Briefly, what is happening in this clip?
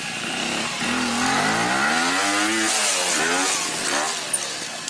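Trials motorcycle engines revving in short bursts, the pitch climbing and dropping again several times as the riders feed in throttle to clamber over rocks and roots.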